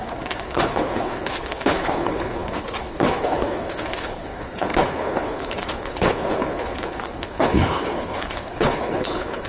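A series of about ten sharp bangs at irregular intervals, roughly one every second, each trailing off in a short echo, over a low steady background.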